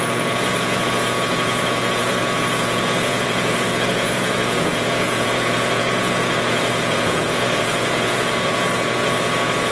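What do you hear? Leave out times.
Metal lathe running steadily at speed while turning a 40-thousandths pass on a stainless steel Stirling engine hot cap, with a steady whine.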